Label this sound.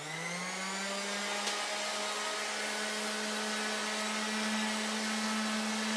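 orbital sander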